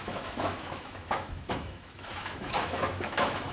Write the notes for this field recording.
Bowling machine room at Le Colisée. ORTF recording with Sony D100, sound posted by Katarzyna Trzeciak